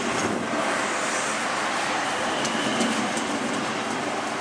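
VR Sm3 Pendolino electric train pulling into the station and rolling past close by, a steady rumble of wheels on rail with a few short clicks from the wheels a little past halfway.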